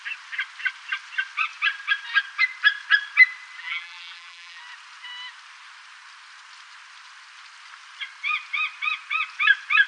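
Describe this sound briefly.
Sea eagle calling.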